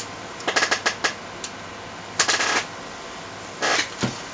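Handling noise at a workbench: a few scattered short clicks, knocks and rustles as a lead-acid battery pack is lifted out of an injection-moulded plastic instrument case and set down.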